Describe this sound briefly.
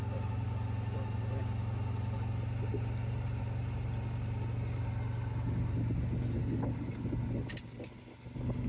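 Engine of a small vehicle running steadily, heard from on board as a continuous low hum.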